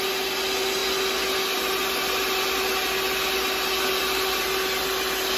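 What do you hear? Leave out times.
Electric Sunbeam stand mixer running at a high setting, its beaters whirring steadily through cake batter in a stainless steel bowl as almond flour is mixed in. The motor holds one steady whine.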